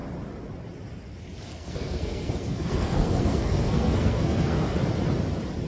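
Ocean surf: a wave breaks and washes up the beach, swelling about one and a half seconds in, loudest through the middle and easing off near the end, with wind rumbling on the microphone.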